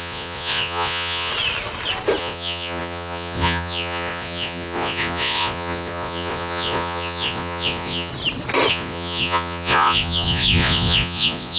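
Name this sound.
birds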